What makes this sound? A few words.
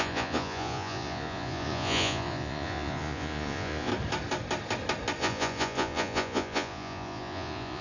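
metal tapping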